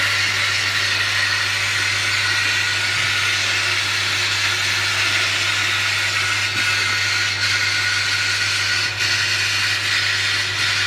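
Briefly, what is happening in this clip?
Bead blaster spraying blast media through its nozzle in a continuous hiss, stripping paint from a cracked aircraft fairing, with a steady low hum underneath.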